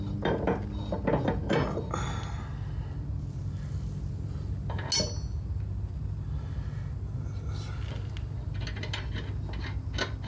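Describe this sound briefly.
Cordless impact driver tightening a mower blade bolt onto a deck spindle.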